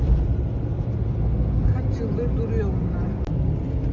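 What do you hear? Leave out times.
Steady low rumble of a car driving, heard from inside the moving car on a phone microphone, with faint voices now and then.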